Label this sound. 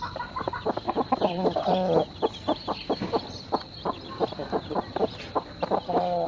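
chicken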